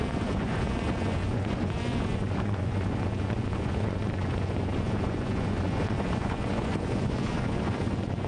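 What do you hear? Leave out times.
DJI Phantom 2 quadcopter's motors and propellers giving a steady, even-pitched hum, with wind rushing over the onboard GoPro's microphone.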